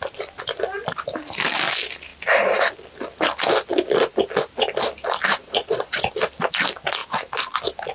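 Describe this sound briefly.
Close-miked crunching bites into the toasted crust of an air-fried BBQ pulled-pork baguette sandwich, with wet, crackly chewing in between.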